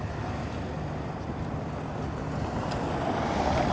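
NH90 military helicopter in flight, a steady rumble of rotor and turbine noise that grows louder about two-thirds of the way through.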